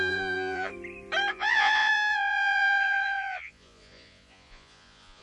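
A rooster crowing twice, each crow a few short rising notes ending in a long held note, the second crow longer. A low steady tone sounds under the first crow and stops about two seconds in.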